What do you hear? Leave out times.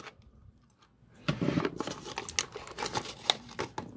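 Plastic shrink wrap on a cardboard box being torn and crinkled by hand.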